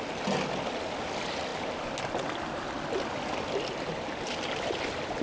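Shallow mountain creek running steadily over rocks, with a few short, sharp knocks scattered through it.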